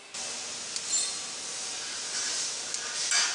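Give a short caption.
Welding arc on stainless steel sheet.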